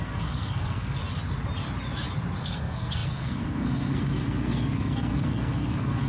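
Small birds chirping: scattered short, high chirps, with a quick run of four notes near the end, over a low steady rumble.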